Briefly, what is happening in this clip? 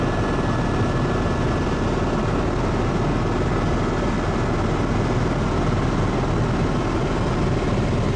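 Helicopter cabin noise in level flight: a steady, loud drone of rotor and engine. A faint steady whine rides on top of it.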